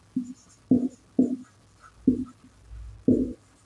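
Marker pen writing on a whiteboard: about five short, faint strokes spread over a few seconds, with near silence between them.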